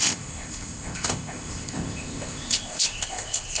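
A few short, sharp clicks and taps spread over the moment, the loudest about three seconds in, over a faint background hiss.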